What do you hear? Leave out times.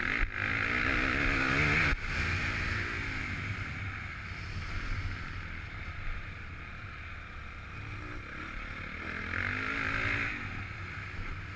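Honda CRF450 motocross bike's single-cylinder four-stroke engine, heard through a helmet-mounted camera, revving up in four bursts of acceleration and easing off between them, with wind noise and a few sharp knocks.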